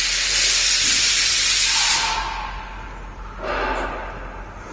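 Loud hiss of compressed air from the wheel balancer's pneumatic automatic wheel clamp, cutting off about two seconds in and trailing away, then a second, shorter and softer hiss of air about three and a half seconds in.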